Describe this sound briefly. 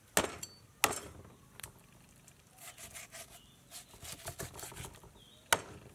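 Meat cleaver cutting raw beef ribs on a thick wooden chopping block: scraping, sawing strokes through the meat, broken by a few sharp chops into the wood.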